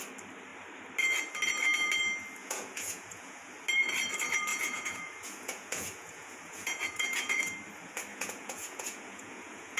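Metal palette knife scraping whipped cream off a steel plate and against the metal cake turntable, a ringing metallic scrape in stretches of about a second, three times, with a few sharp clinks between.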